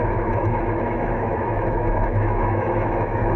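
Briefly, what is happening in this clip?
Ride-on miniature railway train rolling along the track, heard from the caboose: a steady rumble of wheels running on the rails.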